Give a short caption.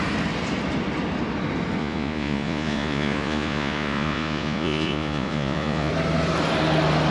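Highway traffic noise from the roadside: vehicles passing steadily, with short high beeps a few times, the kind made by vehicle horns.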